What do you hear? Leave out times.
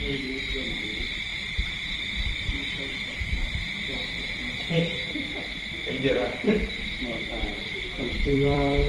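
Steady high-pitched chirring of night insects, unbroken throughout.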